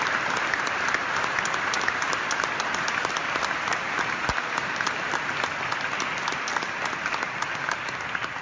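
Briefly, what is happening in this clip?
Congregation applauding.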